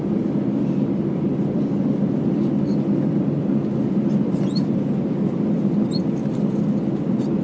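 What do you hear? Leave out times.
Cabin noise of a taxiing Airbus airliner heard from inside near a window: the jet engines run at low power with a steady, even hum, with a few faint light clicks now and then.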